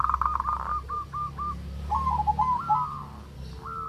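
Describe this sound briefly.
Zebra dove (perkutut) calling over and over: runs of quick staccato cooing notes, with several harsher, rougher bursts. These are the 'kerot' churring calls of an aroused male zebra dove.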